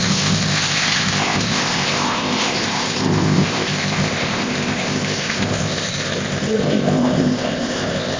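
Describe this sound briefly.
Engines of several full-size demolition derby cars revving hard at once, their pitches rising and falling over each other.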